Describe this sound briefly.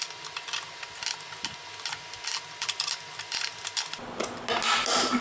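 Hand tools and metal hardware being handled on a wooden worktop.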